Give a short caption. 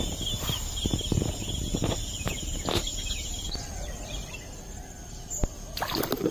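Insects chirping steadily in a high, rapid, repeating pattern with a continuous high whine, over a low rumble and scattered small clicks.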